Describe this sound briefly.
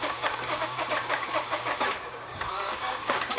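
Radial aircraft engine being cranked over for a start, its propeller turning slowly, with a fast run of rhythmic pulses.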